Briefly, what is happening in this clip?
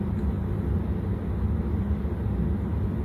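Chicken wings deep-frying in hot oil in a pan: a steady sizzle over a low, even rumble.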